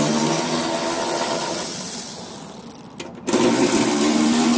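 Power ratchet whirring as it spins bolts out of a snowblower's bottom cover: a first run that fades off about two and a half seconds in, then a second run starting about a second later.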